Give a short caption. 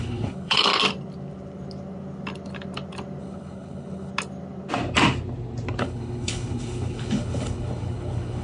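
Knife chopping raw shrimp on a wooden cutting board.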